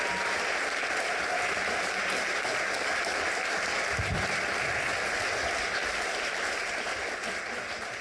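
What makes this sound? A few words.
audience applause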